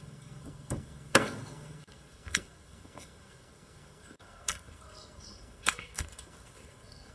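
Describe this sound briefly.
Meat cleaver chopping a whole raw duck into pieces on a wooden chopping block.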